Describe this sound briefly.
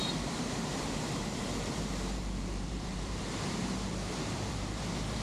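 Heavy rain and muddy stormwater rushing along a roadside channel into a culvert: a steady rushing noise with a low rumble underneath.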